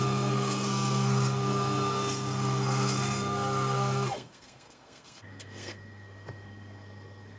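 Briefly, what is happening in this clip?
Small wood lathe motor running steadily with a hum, with short hissy rubbing as a paper towel works CA finish onto the spinning zebrawood handle.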